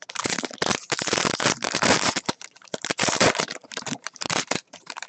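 Foil wrapper of a trading-card pack crinkled and torn open by hand, with the cards shuffling: a dense crackling rustle in several runs with short gaps, fading out near the end.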